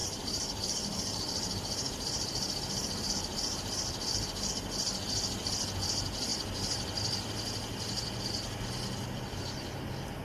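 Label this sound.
fishing reel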